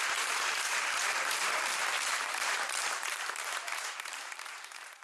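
Audience applauding, the clapping dying away over the last two seconds or so.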